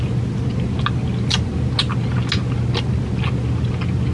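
A mouthful of chicken quesadilla being chewed, with sharp crunchy clicks about twice a second.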